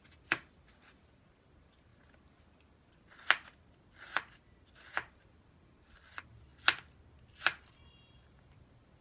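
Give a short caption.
Chef's knife slicing an onion on a wooden cutting board.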